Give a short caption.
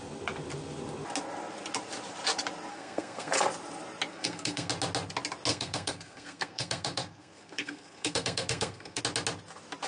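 Metal-on-metal clicking and scraping from hand tools working the brass WW1 British No. 80 artillery fuse clamped in a steel vise, as its pins and ring are pried and turned. There are several short bursts of rapid ratchety clicks and scattered single clicks.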